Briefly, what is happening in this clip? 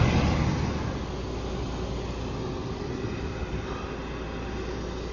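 A motor vehicle driving past on the road.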